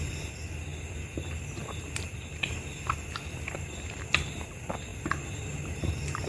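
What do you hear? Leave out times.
Close-miked eating of a curried mutton leg piece.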